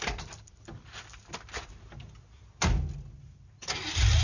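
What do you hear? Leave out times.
Small scattered clicks and knocks.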